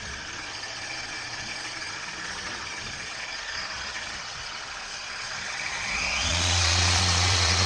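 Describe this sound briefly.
Dual-action orbital polisher compounding a car's paint.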